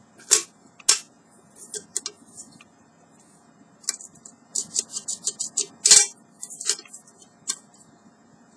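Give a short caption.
Folding wire handles of a small camping cooking pot clicking and clinking against the pot's metal side as they are swung out and folded.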